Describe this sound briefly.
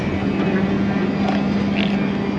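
A steady mechanical hum with a held low tone.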